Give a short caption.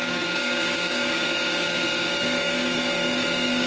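Robotic friction stir welding machine running steadily, its spindle turning the tool as it stirs and traverses along a magnesium alloy joint: a constant mechanical whir with several held tones and a hiss, unchanged in level throughout.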